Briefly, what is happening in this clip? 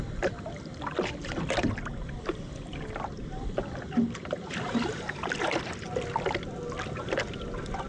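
Small waves lapping and slapping irregularly against a plastic kayak hull, over a low wind rumble, with scattered sharp knocks and clicks.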